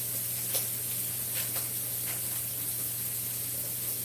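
Ground sausage sizzling in a frying pan on low heat: a steady high hiss with a few faint crackles.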